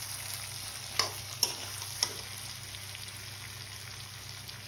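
Pork and potatoes sizzling as they fry in a wok, stirred with a metal ladle that clicks against the pan three times about a second in.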